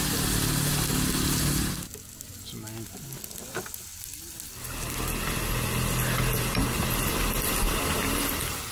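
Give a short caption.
Food sizzling as it fries, with voices in the background.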